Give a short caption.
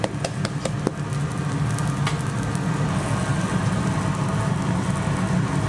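A steady low machine hum over the sizzle of pancakes frying on a flat-top griddle.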